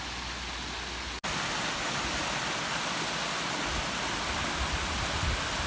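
Steady rushing of flowing stream water. It breaks off sharply about one and a half seconds in and resumes a little louder.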